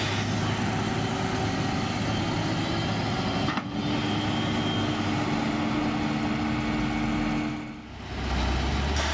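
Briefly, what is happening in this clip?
Claas Jaguar 970 self-propelled forage harvester running under load while chopping maize: a steady, loud engine and cutterhead drone with a low rumble that shifts in pitch, mixed with a truck's engine running alongside.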